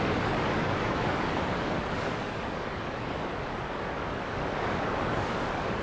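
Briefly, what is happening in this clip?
Ocean surf.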